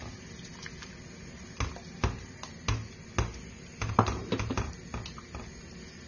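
Spatula stirring semolina into hot water in a cooking pot, knocking and scraping against the pan as the mixture thickens: a string of irregular clacks, busiest in the middle.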